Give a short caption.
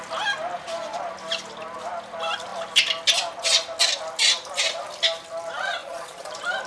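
Baby macaque crying in distress while being washed, a run of repeated short, wavering squealing calls. Water splashes in a stainless steel sink in the background, heard as sharp short noises between the calls.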